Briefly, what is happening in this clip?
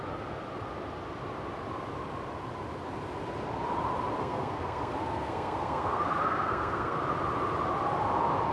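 Wind blowing steadily.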